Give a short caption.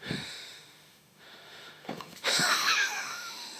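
A golden retriever being flicked on the nose.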